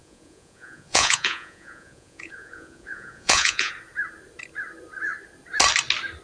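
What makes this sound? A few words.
BB gun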